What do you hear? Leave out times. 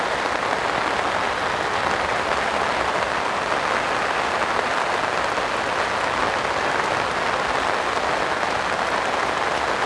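Heavy rain pouring down steadily: a dense, even hiss of raindrops with no letup.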